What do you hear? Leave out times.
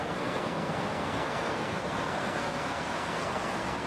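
Road traffic passing steadily: heavy lorries and cars, engines and tyre noise blending into one constant noise.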